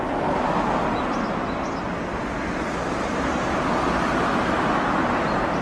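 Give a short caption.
Steady noise of road traffic.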